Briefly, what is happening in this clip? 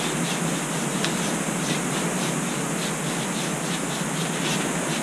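Paintbrush stroking acrylic paint onto a canvas: faint, repeated short brushing strokes, irregularly spaced.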